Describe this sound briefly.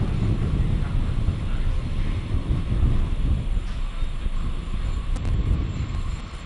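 Falcon 9 first stage's nine Merlin 1D engines firing during ascent: a steady, low, uneven rumble.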